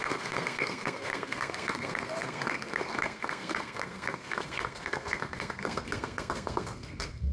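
Group applause: many people clapping, with one pair of hands close to the microphone clapping sharply and evenly about three or four times a second. The clapping dies away just before the end.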